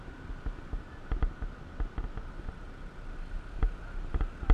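Mountain bike rolling over a rough, rutted dirt track: a low rumble of tyres on dirt with irregular sharp knocks and rattles from the bike jolting over bumps. A faint steady high hum sits underneath.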